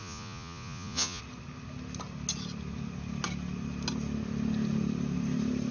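Metal spoon knocking against a wok while stirring the chicken feet, four sharp clicks, the first the loudest. A low hum grows louder in the background from about one and a half seconds in.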